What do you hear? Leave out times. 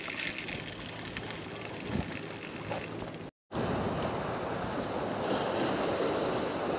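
Surf washing against the jetty with wind buffeting the microphone.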